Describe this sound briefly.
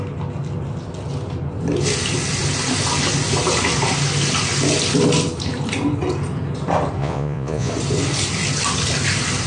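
Water from a tap running into a bathroom sink as a soapy face is rinsed by hand, with splashing.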